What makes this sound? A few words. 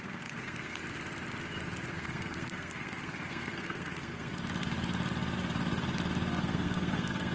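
motor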